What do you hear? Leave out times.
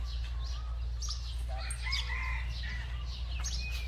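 Small birds chirping over and over in short high calls.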